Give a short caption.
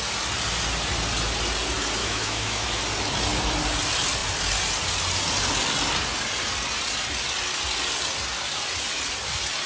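High-pressure spray wand of a coin-operated self-service car wash hissing steadily as it sprays shampoo onto a car.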